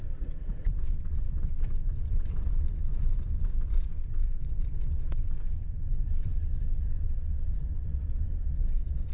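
Road noise inside a car driving on an unpaved dirt road: a steady low rumble from the tyres and body, with scattered small knocks and clicks over the rough surface. It grows louder about half a second in.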